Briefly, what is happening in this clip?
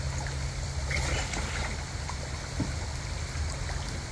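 Kayak paddle strokes in slow river water as a folding kayak is paddled backwards: soft dips and faint splashes with water moving along the hull, over a steady low hum.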